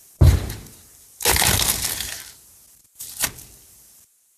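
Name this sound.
plastic wrap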